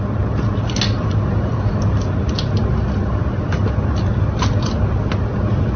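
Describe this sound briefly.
Clear plastic bubble balloon being handled at its neck, its thin film giving off scattered small crackles and clicks. A steady low hum runs underneath.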